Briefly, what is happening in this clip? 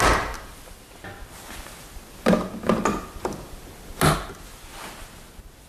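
Hard plastic clicks and knocks of a Dyson V8 post-filter being pushed onto the rear of the handheld vacuum and twisted into place.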